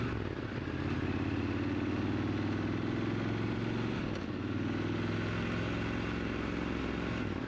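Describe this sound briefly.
Triumph Scrambler 1200 XC's parallel-twin engine running under way, its revs rising and falling several times with brief dips between pulls.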